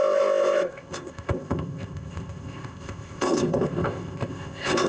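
SEA PRO electric anchor winch running under load with a steady high whine as it hauls in the anchor rope, then cutting off abruptly about a second in; after that only faint scattered knocks. The winch stops as the anchor rope slips out of place.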